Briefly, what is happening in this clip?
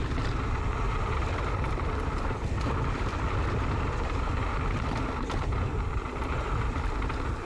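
Wind buffeting the microphone of a camera on a mountain bike descending a dirt trail, with the tyres rolling over dirt and the bike rattling and clicking over bumps.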